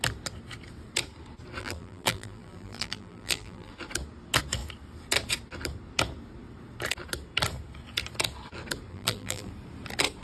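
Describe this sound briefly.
Fingerboard with Blackriver trucks and wheels being ridden on a fingerboard ledge: an irregular run of sharp clacks as the board is popped, landed and slid on the edge.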